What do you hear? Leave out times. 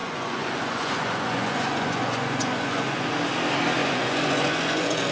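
An engine running steadily, with a few light clicks and knocks over it.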